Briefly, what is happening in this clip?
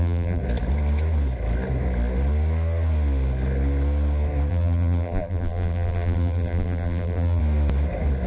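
Stand-up jet ski's engine running hard.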